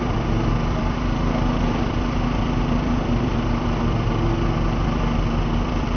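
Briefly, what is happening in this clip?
An engine running steadily at constant speed, without a break or change in pitch, from machinery working the concrete pour.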